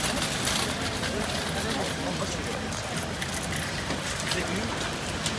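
Steady street ambience: the hum of traffic and idling vehicles mixed with indistinct voices of people standing around.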